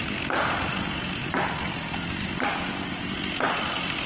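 Four hammer blows on felling wedges, about one a second, each a sharp metallic knock. The wedges are being driven into the back cut to tip the tree over.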